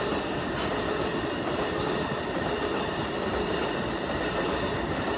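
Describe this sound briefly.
Long engineering freight train of hopper wagons, hauled by a Class 66 diesel locomotive, rolling steadily past at close range: a continuous rumble with wheels clattering over the rails.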